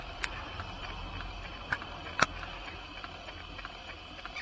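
Small live-steam model engine, a 1:12 scale twin flywheel engine, running under steam. It gives a steady hiss over a low rumble, with a few scattered sharp clicks, the loudest about halfway through.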